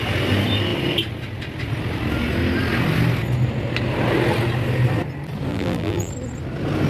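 Road traffic: vehicle engines running and passing, a continuous low drone that shifts in pitch.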